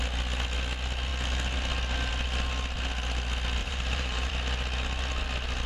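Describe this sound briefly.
1956 International B-250 tractor's four-cylinder diesel engine running steadily under load while pulling a two-furrow reversible plough.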